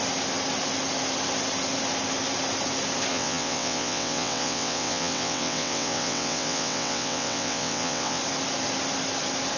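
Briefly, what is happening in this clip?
Niigata HN-80C CNC horizontal machining center powered up and running: a steady mechanical hum with one constant tone under an even hiss, unchanging throughout.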